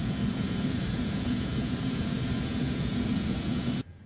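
Loud, steady mechanical noise with a strong low hum. It cuts off suddenly about three and a half seconds in, leaving quiet room tone.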